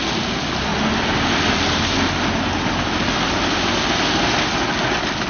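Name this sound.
backhoe loader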